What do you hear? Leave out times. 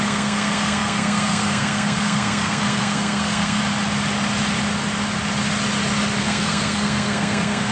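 Claas Lexion 7500 Terra Trac combine harvester running steadily while threshing soybeans: its engine and threshing machinery make a loud, even noise with a constant low hum.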